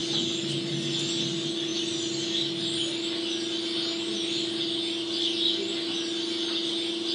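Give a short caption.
Birds chirping continuously in outdoor ambience over a steady low hum, heard as a video's soundtrack played back through room speakers.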